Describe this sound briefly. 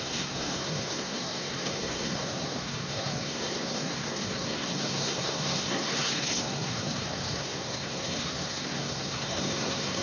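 Sugar syrup boiling in a metal pot with a steady bubbling hiss, stirred with a spoon that clicks and scrapes against the pot now and then. Lemon juice has just been stirred in to bring the scum to the surface.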